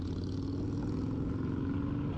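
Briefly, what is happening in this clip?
Motorcycle engine running under way with wind noise over the microphone, its pitch shifting as the rider changes speed.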